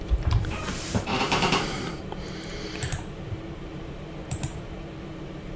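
A few faint, scattered clicks from a computer mouse and keyboard, mostly in the first three seconds, over otherwise near silence.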